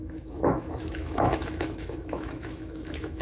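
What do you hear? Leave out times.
Thick bonda batter being beaten by hand in a glass bowl: soft wet squelches and slaps.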